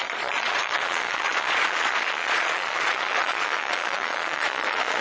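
Audience applauding: many people clapping together, steady and dense, easing off slightly near the end.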